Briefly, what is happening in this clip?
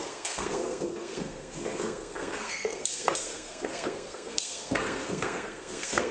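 Fencers' feet thumping and stepping on a wooden floor in a large hall, with rapier blades tapping and clinking together in irregular sharp knocks.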